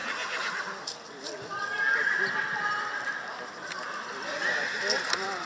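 A horse whinnying: one long call about one and a half seconds in and another near the end, with voices in the background.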